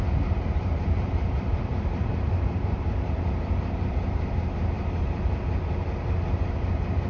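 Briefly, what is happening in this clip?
CSX GP38 diesel locomotives idling with a steady low rumble.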